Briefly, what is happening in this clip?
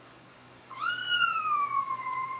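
High-pitched kitten meows.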